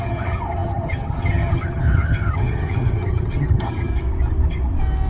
bernhard-nocht str 16 to the antipodes
movement and inadvertant sound collusion
Deutschland, European Union